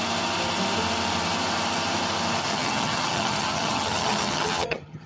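Electric mixer grinder with a steel jar grinding soaked wheat grains, a loud steady whirring that cuts off suddenly about four and a half seconds in.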